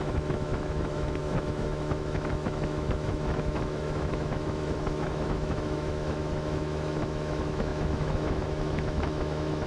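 Outboard motor of a small aluminium fishing boat running steadily at speed, with wind buffeting the microphone and scattered knocks.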